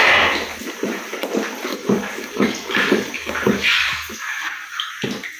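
Wooden spoon stirring thick ground-bean batter in a pot, making irregular wet scrapes and strokes.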